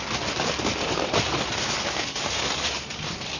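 A sheet of aluminium foil crinkling and crackling steadily as it is handled and pressed down into a small baking tray.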